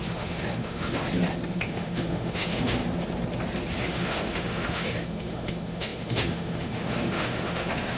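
Chicken party wings frying in a skillet of hot oil: a steady sizzle with a few sharp pops of spitting oil, the loudest about two and a half and six seconds in.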